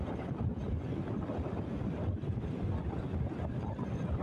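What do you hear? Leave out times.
Steady wind rushing and buffeting against the microphone of a camera on a moving motorbike, with the bike's running and road noise underneath.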